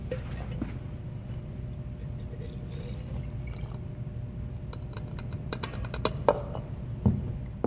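Muriatic acid poured from a measuring cup into a glass mason jar of gold-plated pins, followed by a run of sharp clicks and knocks in the last couple of seconds as the cup and jar are handled and set down, over a steady low hum.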